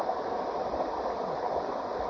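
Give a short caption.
River water rushing steadily.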